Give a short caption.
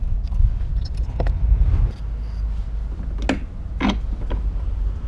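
Metal engine parts of a Dinli ATV engine being handled and set down: scattered clinks and knocks from the cylinder, crankcase and gears.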